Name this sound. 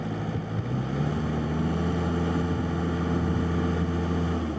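tractor engine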